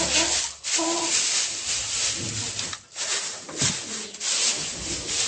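Dry straw rustling and crackling as it is spread and pressed down by hand along a wooden wall.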